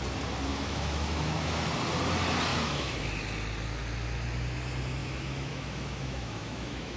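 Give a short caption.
Double-decker diesel bus pulling away and driving past.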